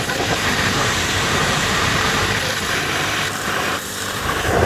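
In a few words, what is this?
ring filer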